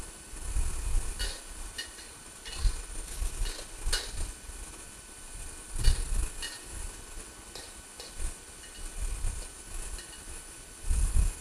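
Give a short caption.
Metal ladle and wok spatula clinking and scraping against a wok, with scattered irregular clicks and a few dull knocks, while kimchi and rice cakes are stirred as their sauce cooks down.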